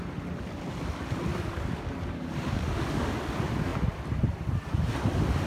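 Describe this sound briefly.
Wind buffeting the microphone over choppy sea waves, with a jet ski's engine droning faintly as it speeds away across the water.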